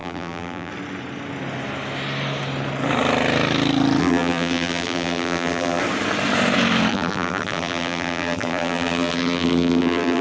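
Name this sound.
motorcycle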